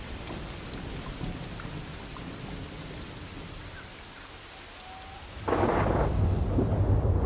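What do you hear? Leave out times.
Torrential rain falls and splashes on a water surface as a steady hiss.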